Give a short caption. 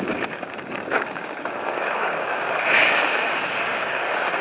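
Chicken feed pouring from a bag into a galvanized metal feeder.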